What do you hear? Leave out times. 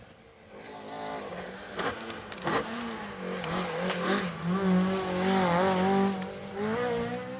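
Mk2 Ford Escort rally car coming through at speed, its engine revving hard with the pitch rising and falling as it changes gear and takes the junction.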